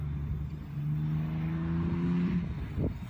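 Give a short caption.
Small drone's motors humming in flight, the pitch stepping up, breaking off and coming back lower as the throttle changes.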